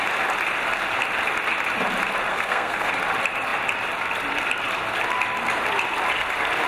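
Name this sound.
applause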